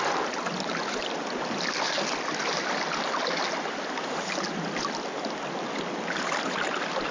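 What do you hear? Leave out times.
Fast river rapids rushing steadily.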